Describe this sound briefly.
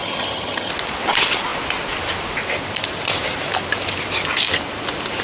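Small twig campfire crackling.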